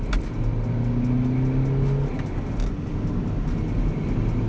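BMW 123d's 2.0-litre four-cylinder twin-turbo diesel, fitted with a modified intake, larger intercooler and custom full exhaust, heard from inside the cabin pulling under acceleration. Its note rises in pitch, then drops a little over two seconds in at an upshift of the manual gearbox and carries on lower.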